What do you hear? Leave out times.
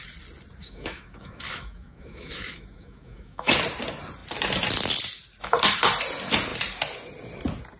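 Kinetic sand being sliced with a thin metal blade: short, soft scraping strokes.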